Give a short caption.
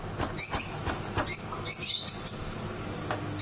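Chef's knife chopping fresh parsley on a wooden cutting board: quick, irregular knocks of the blade on the wood. A bird chirps over the chopping.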